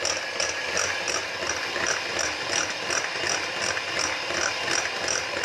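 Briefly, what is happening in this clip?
Electric hand mixer running steadily, its beaters whisking beaten eggs and melted butter in a glass bowl, with a quick regular ticking.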